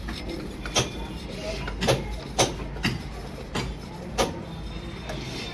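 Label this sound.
suction pipe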